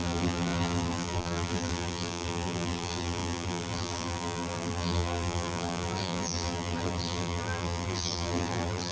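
Steady rumble and hiss of a standing diesel-hauled passenger train, heard from inside the carriage, with a few short high bird chirps.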